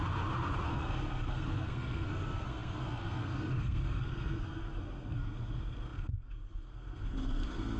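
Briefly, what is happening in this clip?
2013 GasGas EC300R 300cc two-stroke enduro motorcycle engine running as the bike is ridden on a dirt track.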